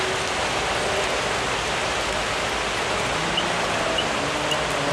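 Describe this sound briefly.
Small garden birds chirping in short series of high chirps over a steady hiss, with a few sharp clicks mixed in.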